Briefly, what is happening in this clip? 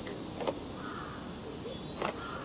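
Summer cicadas droning steadily at a high pitch.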